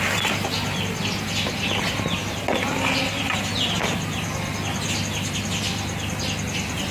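Birds chirping in the background, many short high chirps, with three sharp clicks or taps about two and a half, three and a half and four seconds in.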